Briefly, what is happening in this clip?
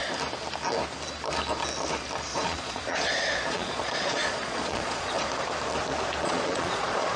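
Flat-blade screwdriver turning a slotted wood screw through a hinge plate: faint, irregular scraping and clicking as the screw bites and tightens in a stripped hole plugged with a glued toothpick.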